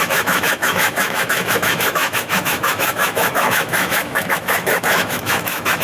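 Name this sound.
pipe scraping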